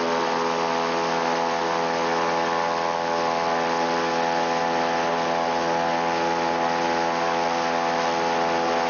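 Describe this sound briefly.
Airboat's engine and air propeller running at a steady speed: one loud, unchanging drone with no change in pitch.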